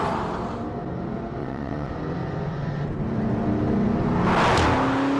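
Car engine running and revving. About four and a half seconds in there is a loud whoosh like a car passing close, and after it the engine note climbs.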